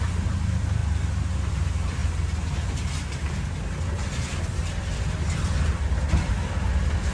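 Auto-rickshaw engine running with a steady low rumble, over a hiss of rain and wet road noise.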